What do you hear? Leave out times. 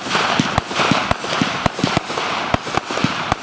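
T Sky Fireworks 'Guns for Hire' 80-shot firework cake firing.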